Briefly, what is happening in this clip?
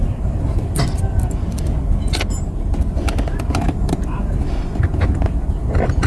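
Scattered sharp metallic clicks and clinks of a spring, washer and bushes being handled and worked off the pivot of a Proton Wira's manual gear lever, over a low steady rumble.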